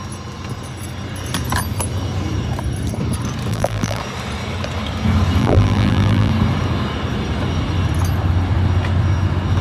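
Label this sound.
car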